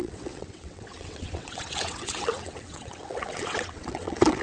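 Shallow seawater sloshing and splashing as someone wades through it and moves a landing net, with wind rumbling on the microphone. A couple of sharp knocks stand out, one about two seconds in and one near the end.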